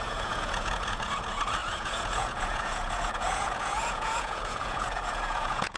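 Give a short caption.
Brushed electric motor and gear drivetrain of a Remo Hobby SMAX 1/16 RC truck whining as it is driven, heard from on board. The pitch rises and falls with the throttle over a hiss of tyres on asphalt.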